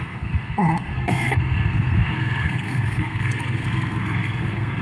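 Low, steady hum of an engine running. About a second in comes a short falling voice-like sound, then a brief cough-like burst.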